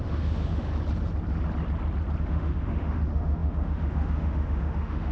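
Boat's outboard motor running steadily, a low even drone.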